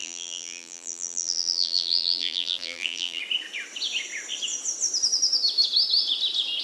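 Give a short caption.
Wild birds singing and chirping in overlapping bouts of quick trills and falling phrases, with brief quieter lulls between them.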